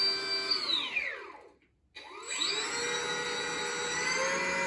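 A homemade boat motor, an NTM 750 kv brushless quadcopter motor with a 3D-printed propeller, whining as it spins in air. It winds down to a stop about one and a half seconds in, then spins back up to a steady whine that steps slightly higher in pitch near the end.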